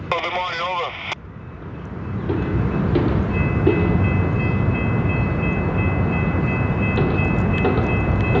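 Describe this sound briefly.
Railroad grade-crossing warning bell ringing as the crossing activates for an approaching train.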